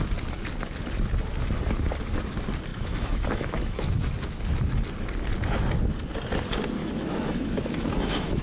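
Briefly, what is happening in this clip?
Specialized enduro mountain bike ridden fast down a leaf-covered dirt trail: tyres rustling and crackling through dry fallen leaves, with wind on the microphone and frequent irregular knocks and rattles from the bike over bumps.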